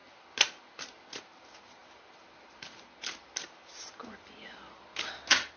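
A deck of tarot cards being shuffled by hand: scattered sharp snaps and slaps of the cards in small clusters, the loudest cluster near the end.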